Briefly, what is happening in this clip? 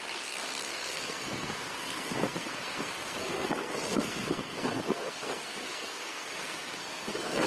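Outdoor harbour ambience: a steady background noise with irregular gusts of wind buffeting the microphone.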